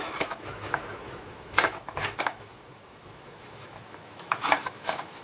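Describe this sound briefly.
Handling noises.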